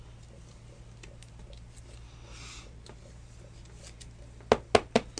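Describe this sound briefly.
Hands handling a stack of trading cards: soft rustles and faint clicks.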